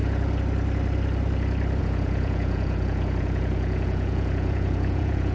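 Ditch Witch SK755 mini skid steer engine running steadily while its hydraulic loader arm is raised.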